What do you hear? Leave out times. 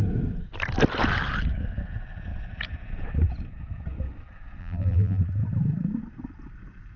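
Underwater sound heard through a camera housing.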